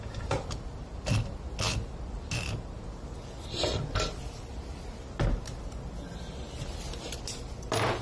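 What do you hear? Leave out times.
Scattered clicks and knocks of metal hand tools and small parts being handled and set down on a wooden workbench, at irregular times.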